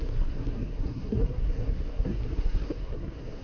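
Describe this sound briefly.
Wind buffeting the microphone as an uneven low rumble, with water moving around a kayak and small scattered knocks.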